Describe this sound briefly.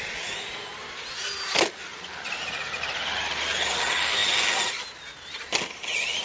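Traxxas Summit RC monster truck's electric motor and gears whining, the pitch rising and falling with the throttle, over tyre noise on concrete.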